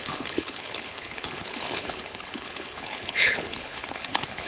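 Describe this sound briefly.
Gloved hands scraping and scooping damp soil and rustling dry leaf litter while digging out a wild ginseng root by hand. Faint.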